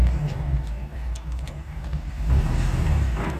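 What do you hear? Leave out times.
Old Toyota 40 Series Landcruiser's petrol straight-six running unevenly as it is driven a short way.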